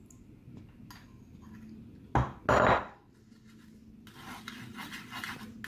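A metal spoon clatters sharply twice against a wire-mesh sieve and aluminium saucepan about halfway through. Then comes a run of rasping strokes as the spoon scrapes and presses thick jaggery syrup through the mesh, straining out the grit.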